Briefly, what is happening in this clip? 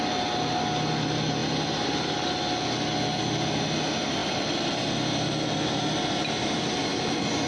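PVC/ASA corrugated roof tile extrusion line running: a steady machine drone with several steady tones.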